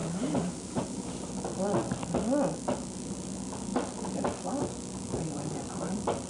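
A baby's short wavering vocal sounds, rising and falling in pitch, over a steady hum with scattered clicks.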